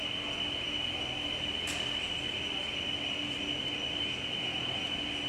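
Steady machine noise: a constant drone with a high-pitched whine and a lower hum running over it, and one brief click about two seconds in.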